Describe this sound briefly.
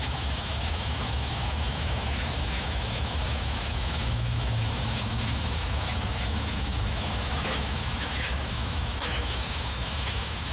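Steak and vegetables sizzling on a hot flat-top griddle, a steady hiss, with a few sharp clicks of metal spatulas scraping and tapping on the griddle surface.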